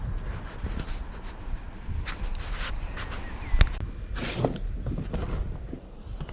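Wind rumbling on a handheld camera's microphone, with scattered handling knocks and one sharper knock about halfway through, as the camera is held out and lowered toward the water.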